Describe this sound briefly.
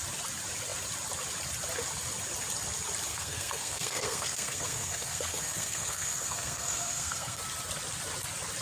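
Water of a small irrigation ditch flowing and trickling steadily.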